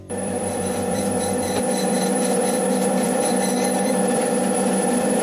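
Wood lathe running at speed, starting abruptly: a steady motor hum with a thin high-pitched whine. A cloth rubs wax onto the spinning sycamore bowl.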